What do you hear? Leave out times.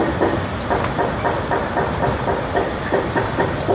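Rain ambience.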